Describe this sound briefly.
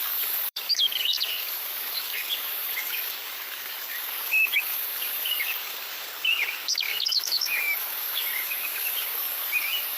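Small birds chirping in short, scattered calls over a steady hiss.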